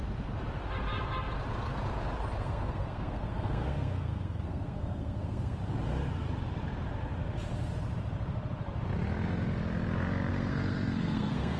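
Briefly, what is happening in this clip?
Traffic noise heard from a moving Yamaha motor scooter: steady engine, road and wind rumble.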